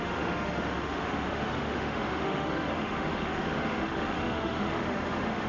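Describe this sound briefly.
LS MT240E compact tractor's three-cylinder diesel engine running steadily at PTO speed with the brush hog rotary cutter engaged, a faint high whine over the engine.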